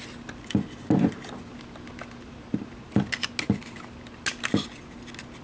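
Hard plastic parts of a large Yamato SDF-1 Macross figure clicking and knocking as fingers work it, pulling out the small support struts. The clicks come irregularly, about eight of them.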